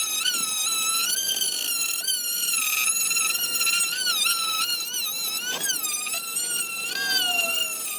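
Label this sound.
rotary tool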